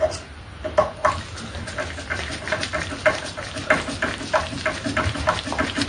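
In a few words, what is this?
dog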